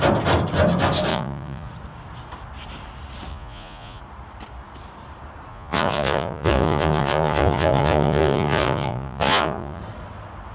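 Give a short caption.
A hand scraper scraping old sound-deadening material and glue off the bare steel roof panel inside a Chevrolet Caprice, in quick back-and-forth strokes.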